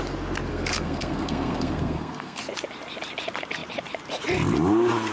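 A steady low engine hum with a few clicks stops abruptly about one and a half seconds in. Near the end a Scion tC's four-cylinder engine is revved hard, climbing sharply in pitch and dropping back, the loudest sound here.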